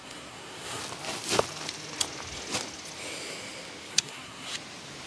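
Handling noise from a spotting scope on a tripod being touched and moved: scattered light clicks and rustles, a few of them sharper than the rest.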